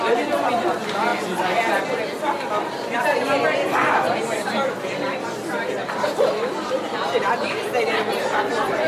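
Classroom ambience: many students' voices talking at once in a steady, indistinct hubbub, with no single voice standing out.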